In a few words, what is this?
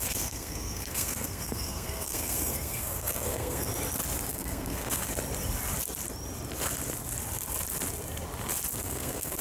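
footsteps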